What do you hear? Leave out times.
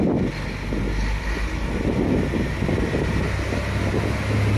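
JR Kyushu KiHa 220-200 diesel railcar pulling away under power.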